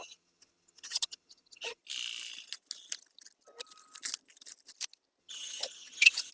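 Bubble wrap, packing tape and plastic lure packets crinkling and rustling as a parcel is unpacked by hand, in short irregular bursts with small clicks, the sharpest one near the end.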